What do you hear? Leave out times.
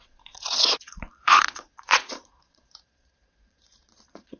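Close-miked crunching and chewing of fish roe, salted herring roe and flying fish roe, in bursts of sharp crisp bites.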